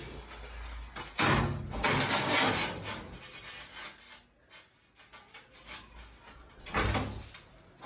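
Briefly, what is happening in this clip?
Glazed ceramic wall tiles being set down and slid over one another on a concrete floor.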